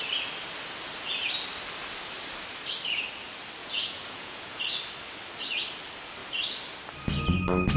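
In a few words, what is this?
animal chirp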